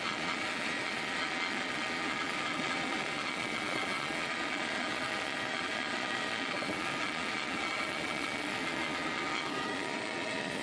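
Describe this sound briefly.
Helicopter in flight, heard from inside the cabin: a steady engine and rotor noise with a constant whine of several high tones over it.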